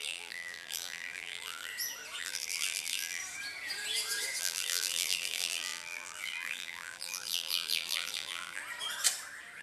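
Several white-rumped shamas singing at once, a dense mix of overlapping loud whistles, rapid chirps and sliding phrases. A single sharp click stands out about eight and a half seconds in.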